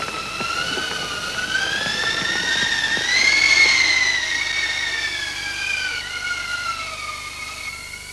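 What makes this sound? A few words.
fire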